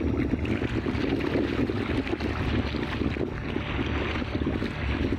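Steady wind buffeting the microphone over the wash of shallow sea water.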